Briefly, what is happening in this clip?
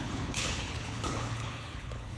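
Badminton rally.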